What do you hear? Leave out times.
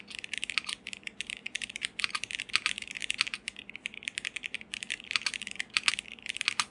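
Typing on a stock Monsgeek M1 mechanical keyboard with Cap v2 Milky switches.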